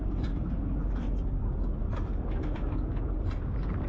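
Fishing boat under way: steady low engine rumble with wind on the microphone and many short sharp slaps or clicks scattered through it.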